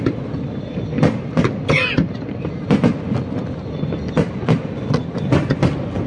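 Aerial firework shells bursting in quick, irregular succession: about a dozen sharp bangs, some coming in close pairs, over a continuous rumble of the display.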